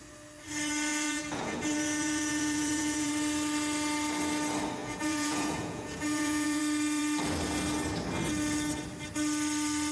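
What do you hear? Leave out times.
CNC router spindle carving letters into a wooden board: a steady high whine with the hiss of the bit cutting.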